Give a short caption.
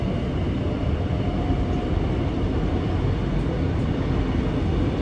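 Street traffic noise.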